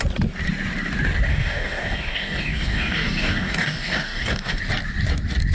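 Wind buffeting the microphone in a low rumble, with scattered sharp clicks from handling a spinning rod and reel. A faint steady high whine and a few small chirps, likely birds or insects, run in the background.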